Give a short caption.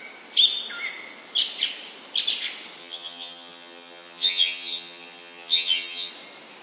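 Songbirds singing.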